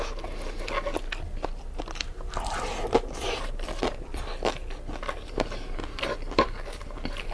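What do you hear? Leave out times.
Close-up chewing of food: a steady run of irregular crunches and wet clicking mouth sounds, a few sharper crunches standing out.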